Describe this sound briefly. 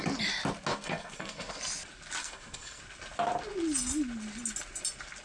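Kitchen utensils knocking and clinking during cooking.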